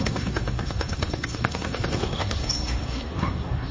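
Dog panting quickly and faintly after a swim, with a brief sharp click about two and a half seconds in.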